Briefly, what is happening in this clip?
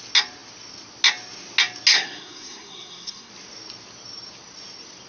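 Scattered metallic clicks and knocks from a piston and its band-type ring compressor being handled and worked into a cylinder bore of a Jeep engine block during an engine rebuild. The knocks are irregular.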